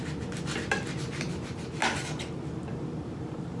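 Kitchen knife sawing through the skin of a dragon fruit on a plate: faint rasping strokes. There is a sharp click about two seconds in and a smaller one near the end.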